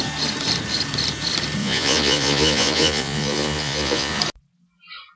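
DLE-111 twin-cylinder two-stroke gas engine of a large RC plane idling on the ground with a rapid mechanical clatter. The sound cuts off abruptly about four seconds in, leaving near silence.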